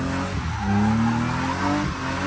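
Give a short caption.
Drift car engine revving hard.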